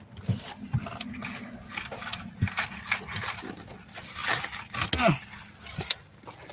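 Rustling and scattered light clicks of things being handled and rummaged through at close range, with a brief low vocal sound about four and a half seconds in.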